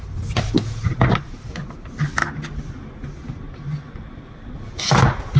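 Scattered clicks and knocks from plastic poultry drinkers being stood on, stepped off and handled, with a louder thump about four and a half seconds in.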